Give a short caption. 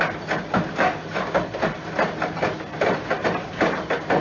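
Bosch Serie 4 VarioPerfect washing machine with EcoSilence Drive washing a load: water and laundry sloshing and pattering irregularly in the turning drum over a faint steady motor hum.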